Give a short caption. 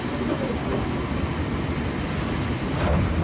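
Diesel railcar running along the track, heard from on board.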